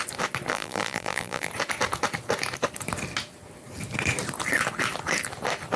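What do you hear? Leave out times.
Chewing chunks of chalk coated in wet clay paste: dense, rapid crunching clicks.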